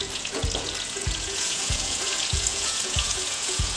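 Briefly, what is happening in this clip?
Marinated chicken pieces sizzling steadily in melted butter in a nonstick frying pan. In the latter half a spatula stirs them around the pan, with a few sharp scraping taps.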